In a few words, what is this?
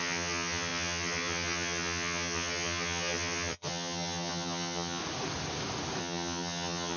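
waterfall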